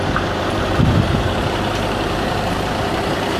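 A motor vehicle's engine running steadily with outdoor street noise and a couple of low knocks. Near the end it cuts off abruptly to water trickling from a dragon spout into a stone purification basin.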